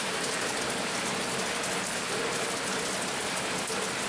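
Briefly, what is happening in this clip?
Steady rain falling, an even hiss with many small drop ticks striking hard surfaces.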